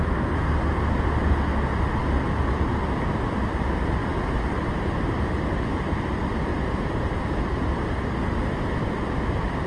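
Steady rush of water pouring over a river dam: a constant noise with a low rumble, slightly stronger in the first couple of seconds.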